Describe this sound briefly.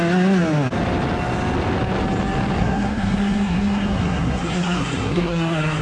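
100cc two-stroke racing kart engine heard on board, its pitch climbing slowly as it pulls and dropping off again when the throttle is lifted, several times over.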